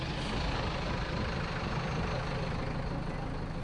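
City bus engine idling at a stop, a steady low rumble heard from the open front door and then inside the bus.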